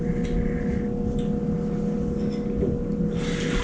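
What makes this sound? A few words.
ambience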